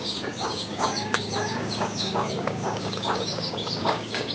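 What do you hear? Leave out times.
Close-miked eating sounds: wet chewing and lip smacking as a person eats rice and pork curry by hand, a dense run of short clicky mouth noises.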